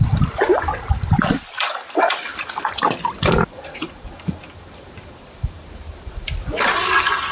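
Fishing tackle being handled: low thuds and a few low grunts, then a run of sharp clicks and taps. Near the end comes a brief swish as a spinning rod is swung back to cast.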